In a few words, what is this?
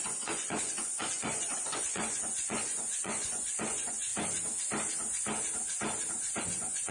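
punch press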